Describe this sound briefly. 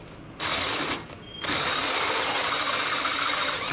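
Cordless drill running in about six short bursts, its motor whine starting and stopping, with one spin-down audibly falling in pitch.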